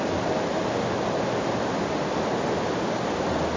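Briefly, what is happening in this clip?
River water rushing steadily over rocky rapids of white water, a constant even roar of moving water.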